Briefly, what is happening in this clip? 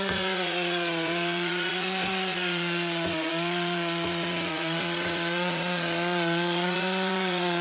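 Long-bar two-stroke chainsaw running under load as it cuts down through a large iroko log.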